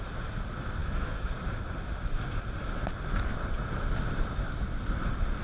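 Wind buffeting the microphone and water rushing and splashing against a towed inflatable tube skimming over a boat's wake, with one sharp click about three seconds in.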